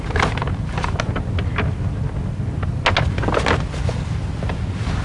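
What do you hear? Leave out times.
Soft clicks and rustles of a small doll in a cloth dress being handled, over a low steady hum.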